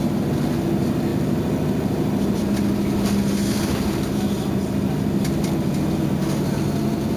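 Mercedes-Benz Citaro city bus's diesel engine idling steadily while the bus stands parked.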